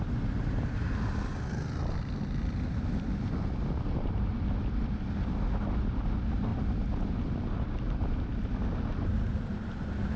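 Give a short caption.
Motorcycle engine heard from the bike itself, pulling up through the gears.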